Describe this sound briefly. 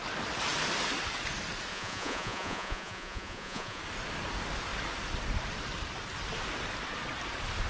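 Small waves breaking gently and washing up on a sandy beach.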